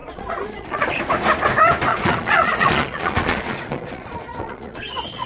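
Aseel chickens clucking and calling together, busiest and loudest from about a half to three and a half seconds in, with scratchy clicks and clatter mixed in.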